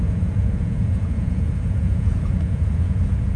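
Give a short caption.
Cabin noise inside a Boeing 787-8 rolling on the runway after landing.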